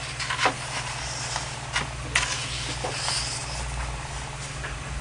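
Pages of a hardcover photobook being turned and handled with cotton-gloved hands: soft paper rustling with a few light clicks and taps, over a faint steady low hum.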